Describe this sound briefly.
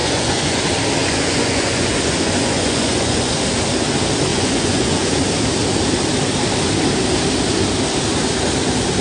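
Small mountain-stream waterfall pouring into a plunge pool: a steady, unbroken rush of falling water.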